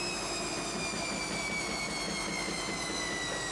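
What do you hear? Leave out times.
Bush WMNSN612W washing machine's motor whine falling steadily in pitch as the drum spin slows down.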